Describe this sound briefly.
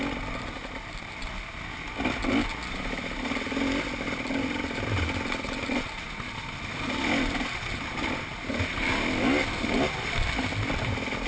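Off-road motorcycle engine running under load, revving up and down as the bike is ridden over a rough, rocky woodland trail, with scattered knocks and clatter from the bike over the ground.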